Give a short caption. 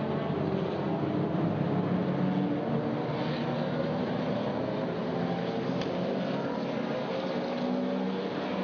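Several race cars passing at speed, their engines revving hard with overlapping pitches that rise and fall as they accelerate, shift and go by.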